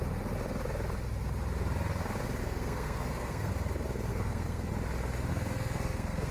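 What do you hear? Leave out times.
Bell Boeing V-22 Osprey tiltrotor with its nacelles up in helicopter mode, lifting off and hovering: the two large proprotors beat steadily low down under the loud, steady run of its turboshaft engines.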